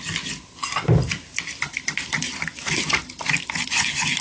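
A metal utensil stirring and scraping a wet dressing of chopped mint, lemon and oil in a small ceramic bowl, with quick clinks against the bowl's sides. A single dull thump about a second in.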